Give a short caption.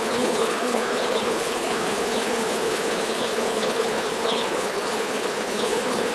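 Honey bees buzzing, a steady even hum of many bees.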